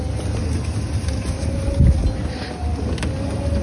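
Small utility cart driving over grass, a steady low rumble with wind on the microphone; a single thump about halfway through.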